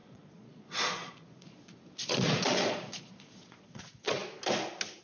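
A short brushing noise, then a run of sharp knocks and thuds. A cluster of hits comes about halfway through, the loudest part, and two more single thumps follow near the end, like objects being handled and set down on a hard surface.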